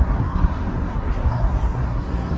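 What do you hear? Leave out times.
Backyard ambience: a steady low rumble with faint, scattered bird chirps over it.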